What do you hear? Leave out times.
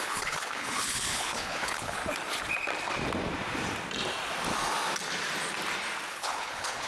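Ice skate blades scraping and carving on rink ice as the skater moves, with many sharp clacks of hockey sticks and puck against the ice and boards.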